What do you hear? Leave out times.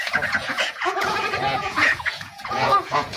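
A flock of domestic geese honking, many calls overlapping, as they crowd in to feed.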